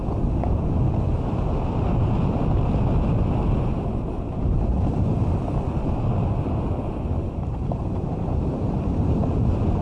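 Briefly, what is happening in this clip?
Wind buffeting the microphone of a snowboarder's body-mounted camera, mixed with the rush and scrape of the board sliding over packed snow during a steady descent.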